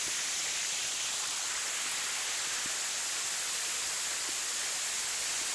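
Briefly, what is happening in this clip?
Small waterfall pouring over rock ledges, a loud, steady hiss of rushing water.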